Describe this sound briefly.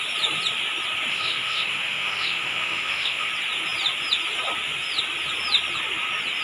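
Steady hiss of rain.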